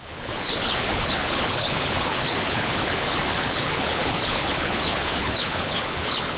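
Steady rush of a waterfall, fading in over the first half second. A bird calls over it in short high chirps, repeated a little more than once a second.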